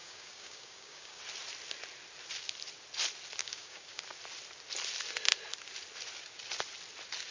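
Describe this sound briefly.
Footsteps through forest undergrowth, leaves and brush rustling.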